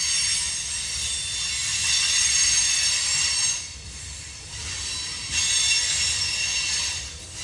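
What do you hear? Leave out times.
Freight train boxcars rolling past, their steel wheels squealing in several high, steady tones that swell and fade over a low rumble of wheels on rail. The squeal dips briefly a few times.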